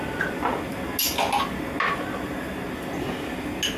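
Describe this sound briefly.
Kitchen clatter of bottles, jars and utensils being handled at the stove.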